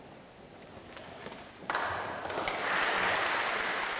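Audience applause that breaks out suddenly about two seconds in and swells, after a choir has finished singing.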